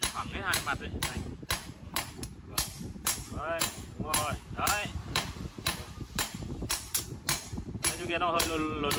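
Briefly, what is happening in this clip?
Hand hammer striking a steel knife blade, forged from M30 gun-barrel steel, on a small round anvil stake.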